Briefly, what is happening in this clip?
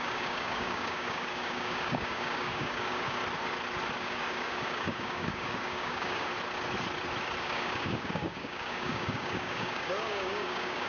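Heavy diesel vehicles idling at the roadside, a steady engine hum over a broad mechanical noise.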